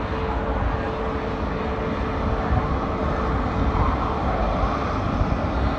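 Electric locomotive running with a loud, steady drone, with a thin steady whine over it that fades out about halfway through.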